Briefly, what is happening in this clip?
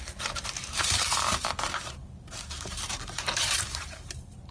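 Cardboard-and-plastic retail blister packaging torn and peeled apart by hand, with tearing card and crinkling plastic in several bursts and short pauses between them.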